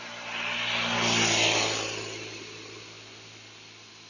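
A motor vehicle driving past: engine hum and tyre hiss swell to a peak about one and a half seconds in, then fade away.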